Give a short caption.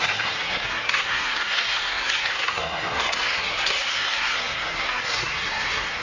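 Ice hockey play along the boards: a steady rink din with scattered sharp knocks and thuds from sticks, puck and players hitting the boards.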